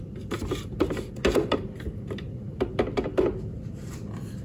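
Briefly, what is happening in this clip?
Silicone spatula scraping and knocking against the plastic bowl of a food processor full of thick hummus: a run of short, irregular scrapes and taps.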